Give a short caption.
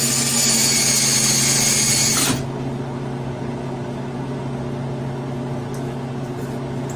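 Electric drill running steadily with the Delta 62-110 motor's armature chucked in it and spinning, so it can be cleaned.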